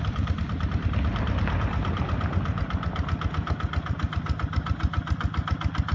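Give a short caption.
Two-wheel walking tractor's single-cylinder diesel engine running steadily under load as it pulls a plough, growing steadily louder as it comes closer.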